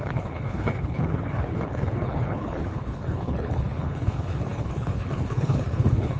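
Steady low rumble of a vehicle on the move, with wind buffeting the microphone. A faint thin high whine fades out about two and a half seconds in.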